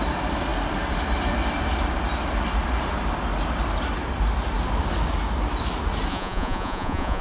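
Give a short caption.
A Class 66-hauled container train moving away.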